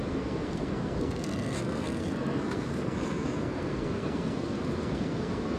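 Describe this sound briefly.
Steady rushing of river water below a dam spillway, mixed with low rumbling wind on the microphone.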